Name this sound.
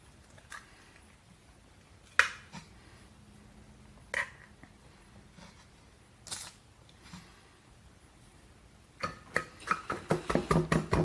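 egg cracking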